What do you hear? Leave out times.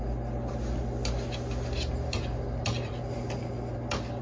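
Metal chopsticks clicking and scraping against an open metal sardine tin.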